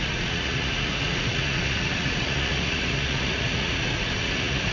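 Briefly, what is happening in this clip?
Helicopter in flight heard from inside the cabin: a steady, loud drone of rotor and engine with a rushing hiss and a thin high whine over it.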